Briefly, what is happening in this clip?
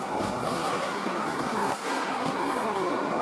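Ice hockey play in an arena: a steady wash of rink noise with sharp clacks of sticks and puck.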